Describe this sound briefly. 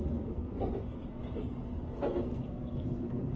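Running noise inside the cabin of a JR Kyushu 787-series electric limited express train at speed: a steady hum and rumble of wheels on rail, with irregular knocks from the track.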